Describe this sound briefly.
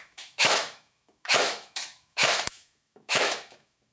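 VFC VR16 Tactical Elite 2 airsoft electric gun (AEG) firing 6 mm BBs through a chronograph.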